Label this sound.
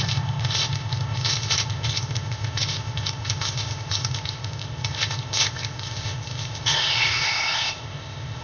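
plastic wrapper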